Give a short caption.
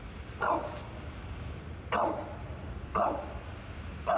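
English bulldog barking up into a tree.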